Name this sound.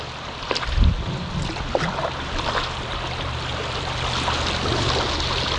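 river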